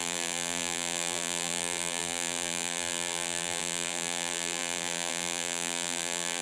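Hot air rework station blowing a steady hiss of hot air onto the motherboard to desolder an all-in-one driver/MOSFET power-stage chip, which the board's copper is slow to let go of because it is sucking away the heat.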